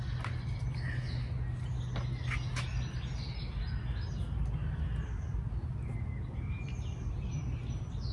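Outdoor background: a steady low hum with faint, scattered bird chirps and a few light clicks in the first few seconds.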